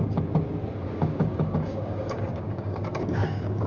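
Ford BoxLink tie-down cleat being slid up into its bed-wall bracket, making a few sharp clicks and scrapes of metal against the bracket, most of them in the first second. A steady low hum runs underneath.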